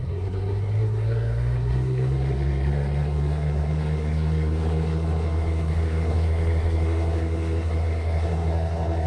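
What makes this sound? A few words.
skid steer engine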